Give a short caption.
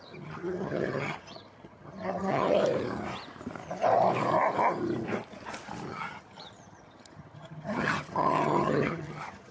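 Two huskies play-fighting, growling and grumbling at each other in irregular bursts.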